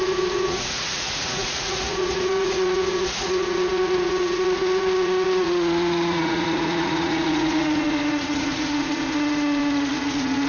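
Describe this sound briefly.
Mini Skywalker RC plane's electric motor and propeller whining steadily in flight.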